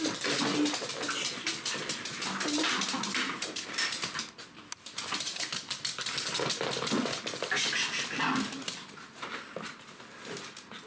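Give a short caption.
Pomeranian puppies and an adult Pomeranian playing and tussling, with dense clicking and scuffling of claws on a laminate floor and short puppy yips and whines now and then.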